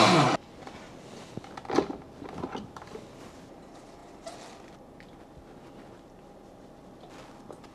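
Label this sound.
blender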